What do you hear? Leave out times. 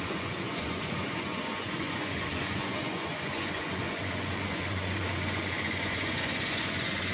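Batata vadas deep-frying in a large iron kadhai of hot oil, a steady sizzle, over street traffic with a car horn.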